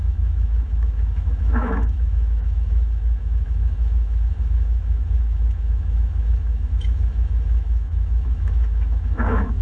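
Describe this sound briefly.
An off-road 4WD's engine idling while the vehicle stands still, heard as a steady low rumble through the body-mounted camera.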